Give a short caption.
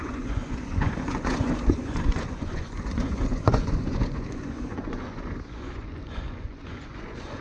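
Norco Range enduro mountain bike descending a dirt trail.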